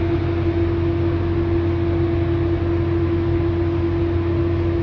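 Steady machinery hum aboard the frigate HNLMS Evertsen: a constant mid-pitched whine over a low drone, with an even hiss.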